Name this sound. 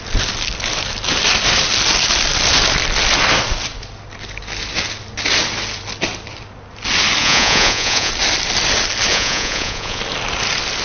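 plastic bag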